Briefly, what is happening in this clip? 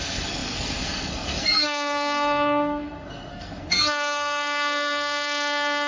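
EMD GP38-2 diesel locomotive's air horn sounding for a grade crossing.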